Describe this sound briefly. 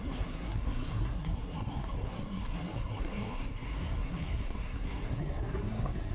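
Delhi Metro train in an underground station, a loud steady rumble of the train running along the platform.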